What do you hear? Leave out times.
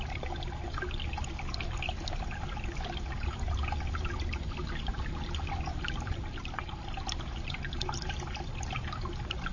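Water pouring steadily from a cut bamboo spout and splashing into a shallow pool: a continuous trickling pour peppered with small splashes.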